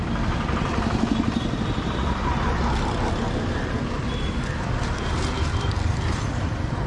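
Busy road traffic: a steady mix of vehicle engines running and passing, with a constant low rumble.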